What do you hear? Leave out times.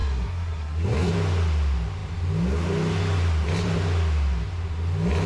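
Straight-piped 5.7L Hemi V8 in a Ram 1500, its muffler replaced by a straight pipe, revved up and down several times, with a deep rumble between revs.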